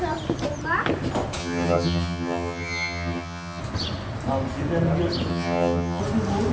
Zerpenschleuse, Zum alten Amt
05.04.2009 12:00 Zerpenschleuse, Durchfahrtsstrasse, Kaffeepause im Gasthof Zum Alten Amt